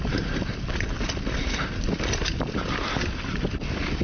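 Wind buffeting the camera microphone over the steady rumble of mountain bike tyres rolling on a dirt trail, with scattered clicks and rattles from the bike.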